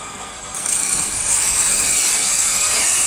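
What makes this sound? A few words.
hiss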